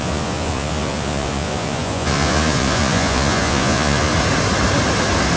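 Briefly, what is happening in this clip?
Waterfall cascades rushing steadily.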